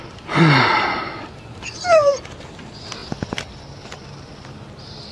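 A dog gives two short calls: a bark about half a second in, then a high whining yelp that falls steeply in pitch about one and a half seconds in.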